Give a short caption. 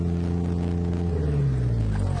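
Off-road truck's engine pulling steadily while wading through a river.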